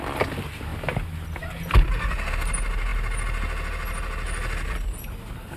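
A car's starter motor cranking the engine for about three seconds without it catching, after a few clicks; the engine will not start, which is put down to its being cold.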